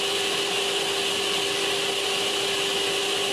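Workshop machinery running with a steady hum: one constant mid-pitched tone over an even hiss, unchanging throughout.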